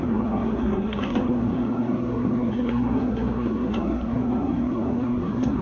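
Steady hum of a box fan running, with a few faint clicks and crinkles from a plastic water bottle as someone drinks from it.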